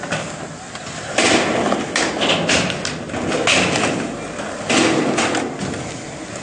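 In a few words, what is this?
skateboard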